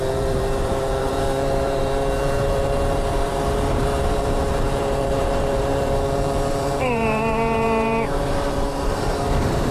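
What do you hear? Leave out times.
Gilera Stalker scooter's small two-stroke single running on the road.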